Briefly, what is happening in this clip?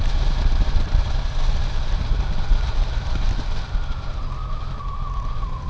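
Wind rushing over the microphone of a Honda CB750 motorcycle at road speed, with its inline-four engine running underneath.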